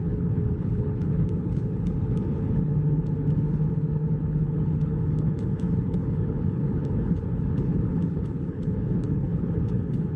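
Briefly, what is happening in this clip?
Steady engine and airflow noise inside the cabin of an Airbus A321-231 on descent towards landing, from a window seat beside its IAE V2500 engine.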